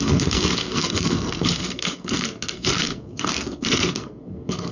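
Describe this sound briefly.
Thin, flexible plastic cup squeezed and worked by fingers, giving a dense, continuous crinkling and crackling.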